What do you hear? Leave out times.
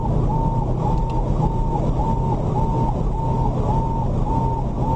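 Cab interior of a 1992 Saulsbury Simon/Duplex fire engine under way: the engine drones steadily under road noise.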